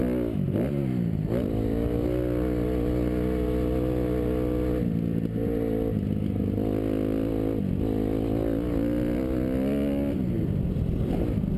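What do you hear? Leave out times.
2006 Honda CRF250R single-cylinder four-stroke motocross engine under load.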